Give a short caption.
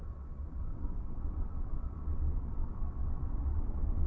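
Airbus A320neo's Pratt & Whitney PW1100G geared turbofan engines running.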